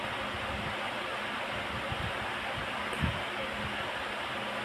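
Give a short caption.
Steady background hiss of room noise.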